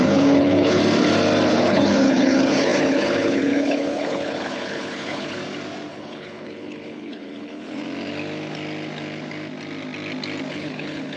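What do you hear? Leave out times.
Pickup truck doing a burnout: its engine is revved hard and held at high revs with the rear tyres spinning.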